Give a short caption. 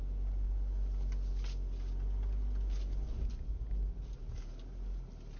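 Audi Q5 driving over a rough dirt forest track, heard from inside the cabin: a loud, low rumble of the car and its tyres on the uneven ground, broken by scattered knocks and clatters.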